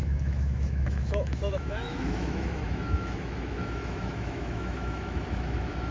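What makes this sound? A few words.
construction equipment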